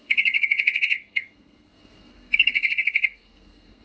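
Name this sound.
bulbul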